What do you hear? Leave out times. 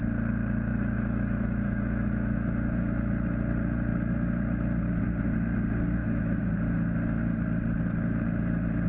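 BMW G650GS single-cylinder engine running steadily as the motorcycle cruises on the open road.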